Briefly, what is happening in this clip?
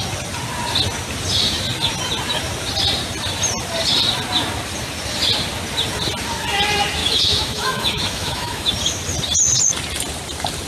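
Small birds chirping and calling over and over, short high-pitched notes scattered throughout.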